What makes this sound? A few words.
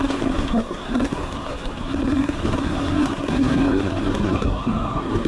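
dirt bike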